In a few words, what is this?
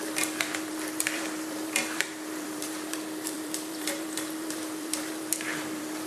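frying potatoes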